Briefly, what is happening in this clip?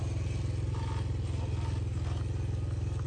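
1000-watt electric youth quad driving through loose sand: a steady low drone with scraping and clatter from the tyres and body.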